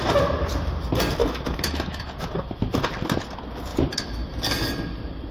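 Irregular metallic clinks, scrapes and knocks of hand work with a small tool at the car's exhaust pipe joint, with one sharper knock a little past halfway.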